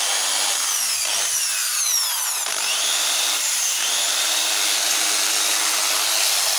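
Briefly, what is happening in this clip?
Bosch Super Hobby 400 W electric drill running continuously on a test after new non-original carbon brushes were fitted, its motor whine rising and falling in pitch again and again as the speed changes. It runs strong, with good power.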